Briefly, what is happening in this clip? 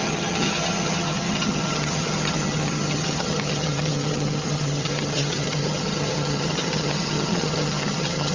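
Cabin noise of a Boeing 717-200 rolling along the runway after landing, heard from a window seat: a steady, loud rumble from its two tail-mounted Rolls-Royce BR715 engines and the roll.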